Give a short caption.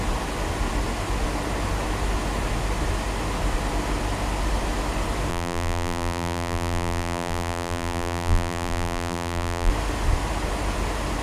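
Steady background hiss with a low hum: room tone, with no distinct sound event.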